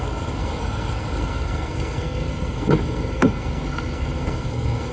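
Two sharp clicks about half a second apart, the door handle and latch of a Chevrolet Silverado pickup's driver's door as it is pulled open, over a steady low rumble.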